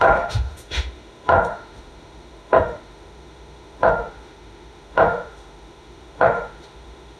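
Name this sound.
knife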